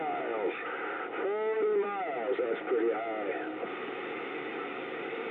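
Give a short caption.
Uniden Bearcat CB radio on channel 28 receiving distant stations on skip.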